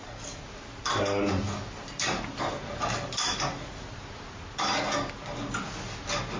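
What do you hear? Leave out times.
Parts of a portable cooking stove's stand clicking and knocking as they are fitted and clipped together by hand: about a dozen separate sharp knocks at uneven intervals, a few with a short ring.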